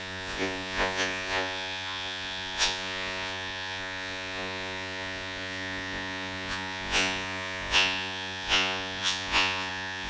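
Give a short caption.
HYTORC Avanti-10 hydraulic torque wrench tightening large M48 bolts, driven by its hydraulic pump, which runs steadily throughout.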